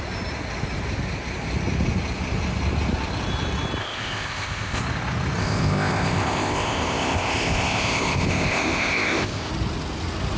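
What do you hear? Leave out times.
City street traffic noise: a steady rumble of passing cars, trucks and buses.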